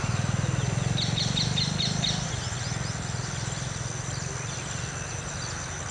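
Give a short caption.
Outdoor ambience.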